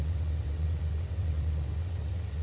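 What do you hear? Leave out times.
A 2013 Ford Focus ST's 2.0-litre turbocharged four-cylinder engine idling steadily at about 1,000 rpm, heard from inside the cabin.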